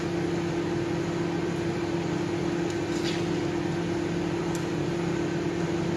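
Steady electric hum of a kitchen fan. A plastic spoon scrapes faintly in the wok a couple of times, midway through and again about four and a half seconds in.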